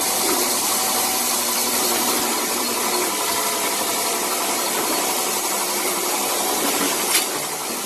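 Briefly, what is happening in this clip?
PM315 CNC saw blade polishing machine running steadily, its motors humming as the polishing head works a saw blade to strip the oxide layer.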